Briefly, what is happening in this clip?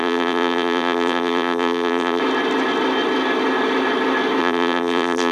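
Model Class 66 locomotive's DCC sound decoder playing the recorded EMD two-stroke diesel engine through the model's small speaker: a steady, even engine drone.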